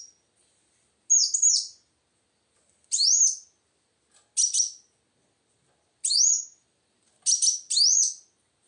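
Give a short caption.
Female kolibri wulung (a sunbird) calling: about a dozen short bursts of rapid, high-pitched twittering chirps, separated by brief silent pauses.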